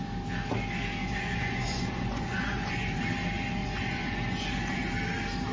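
A steady machine hum with a faint constant whine, and one sharp click about half a second in.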